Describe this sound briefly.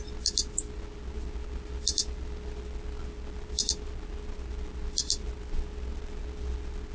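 Computer mouse clicks.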